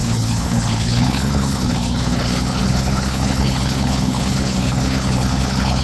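John Deere 5210 tractor's three-cylinder diesel engine running under load while pulling an 18-disc harrow in D2 gear. Its pitch wavers briefly in the first two seconds, then holds steady.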